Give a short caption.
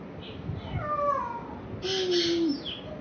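African grey parrot calling in a mixed run of sounds.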